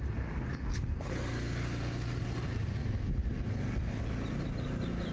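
Motor vehicle engine running steadily nearby, a low hum that sets in about a second in and shifts pitch near the end. It is preceded by short rustling or scraping noises, and a few faint high chirps come near the end.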